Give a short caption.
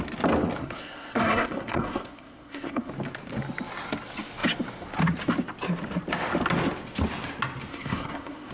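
Irregular knocks, clunks and scrapes as a disconnected vacuum motor is handled and worked out of a cleaning machine's plastic housing by hand.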